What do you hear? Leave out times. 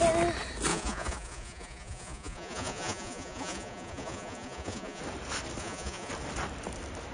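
Gloved hand wiping and scraping snow off a car window.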